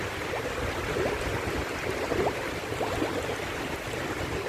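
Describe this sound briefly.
Shallow sea water washing in over a flat shore, a steady rushing wash with a few small splashes.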